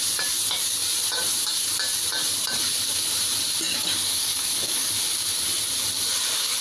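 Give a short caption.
Minced meat sizzling in hot oil in a wok, with a spatula scraping and clicking against the pan as it is stir-fried. The sizzle is a steady hiss, and the spatula strokes come irregularly throughout.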